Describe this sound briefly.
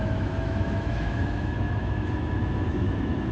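Running sound of a JR East E233 series 3000 EMU heard from inside the car as it pulls away and accelerates. A steady wheel and track rumble carries the inverter and traction-motor whine, which climbs slowly in pitch.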